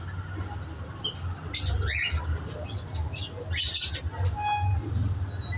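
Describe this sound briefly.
Pigeons moving about a loft, with bursts of wing flapping as they fly up and land on a perch, over many short, high bird chirps throughout.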